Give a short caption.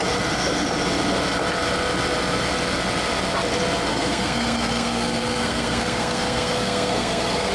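Hurricane-force wind and rain rushing steadily, with faint wavering whistling tones and a few small knocks.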